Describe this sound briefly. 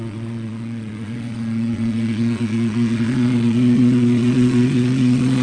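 Belite UltraCub Tri-Gear ultralight's 50 hp Hirth two-stroke engine and propeller running at climb power.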